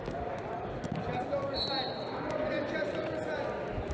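Wrestling tournament gym ambience: a murmur of background voices and shouts in a large hall, with scattered thumps and slaps from wrestlers on the mats. There is one sharp thump about a second in and a brief high squeak near the middle.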